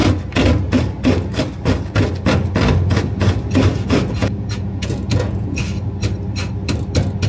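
Chocolate cookies in a plastic bag being pounded with a rolling pin on a board: regular heavy knocks about three a second. From about four and a half seconds in come lighter, sharper taps as the crumbs are pressed into a metal tart tin with a steel cylinder.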